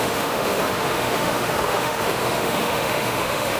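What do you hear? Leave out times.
An Al-Ghazi tractor's diesel engine runs steadily under load as it hauls a heavily loaded sugarcane trolley past at close range.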